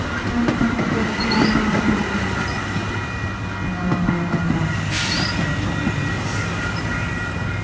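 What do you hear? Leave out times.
Bombardier bilevel commuter coaches rolling slowly along a station platform.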